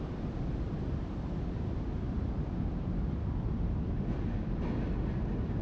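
Steady wet-weather outdoor ambience: an even wash of rain noise with wind buffeting the microphone, heavy in low rumble.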